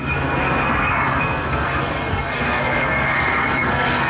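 Bombardier business jet's rear-mounted turbofan engines on landing approach, flying low overhead. A steady rushing jet noise runs under a thin high whine that drifts slightly down in pitch and fades near the end.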